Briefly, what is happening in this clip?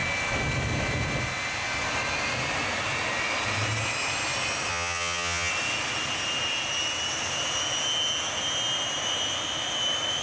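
Shockwave jet truck's three jet engines (Westinghouse J34s) running at the line: a loud, steady rushing noise with a high turbine whine.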